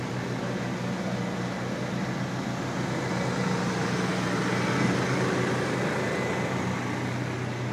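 1990 Dodge Dakota's 3.9-litre V6 idling steadily, growing louder midway.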